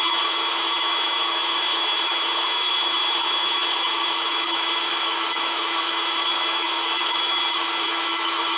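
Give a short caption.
Electric air pump running steadily with a high whine, blowing air into an inflatable vinyl body pillow as it fills.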